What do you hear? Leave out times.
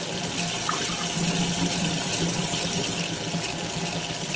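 Tap water running steadily, pouring onto a wet fabric surface.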